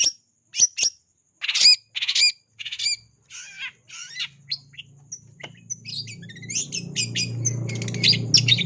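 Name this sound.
shrike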